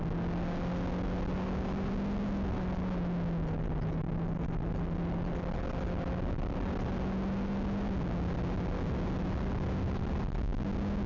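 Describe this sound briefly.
Skip Barber race car's engine heard onboard at speed.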